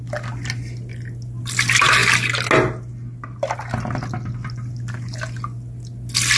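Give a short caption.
Water poured from a stainless steel pot into a plastic tub of dongchimi brine, splashing.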